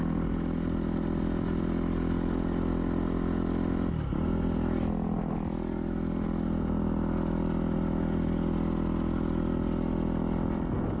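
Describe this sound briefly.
An engine running.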